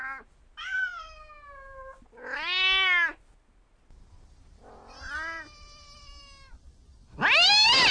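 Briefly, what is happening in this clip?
Domestic cats meowing.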